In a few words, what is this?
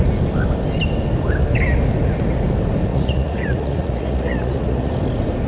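birds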